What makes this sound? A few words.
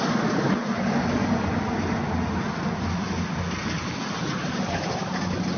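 truck engine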